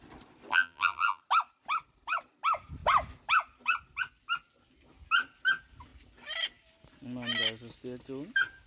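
A rapid run of short, sharp animal calls, two to three a second for about five seconds, then a single longer, higher call and a low drawn-out sound near the end.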